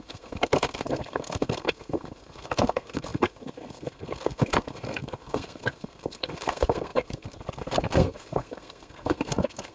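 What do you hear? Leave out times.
Knocking and clattering of old wooden floor timbers and steel crowbars as the floor is torn out down to the sand.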